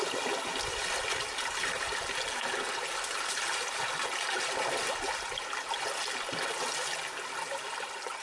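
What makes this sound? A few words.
river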